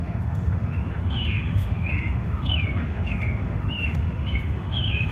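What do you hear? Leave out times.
Small songbird chirping in repeated runs of short, quick notes, in three spells with pauses between, over a steady low background rumble.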